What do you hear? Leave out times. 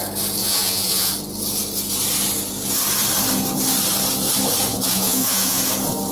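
Clear plastic food-prep gloves crinkling and rustling as raw meatball mixture is pressed and rolled by hand, over a steady hiss.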